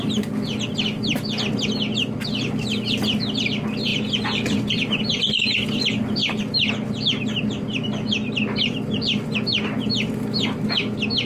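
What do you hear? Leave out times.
A brood of young chicks peeping without pause, many short, high, falling cheeps overlapping, a few louder ones standing out, over a steady low hum.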